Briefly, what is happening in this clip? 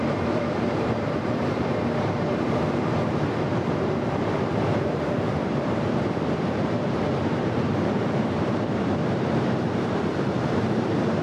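Electric locomotive hauling a freight train of empty car-carrier wagons past under a covered platform, with a steady whine in several pitches over the rumble and clatter of wheels on rails.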